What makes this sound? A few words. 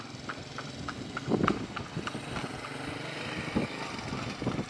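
cracks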